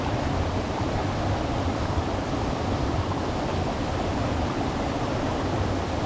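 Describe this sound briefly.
A waterfall: water pouring and splashing in a steady, unbroken rush.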